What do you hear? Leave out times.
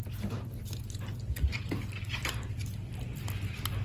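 Shiba Inu gnawing a rubber dental chew ball: irregular crunchy bites and teeth clicking on the rubber.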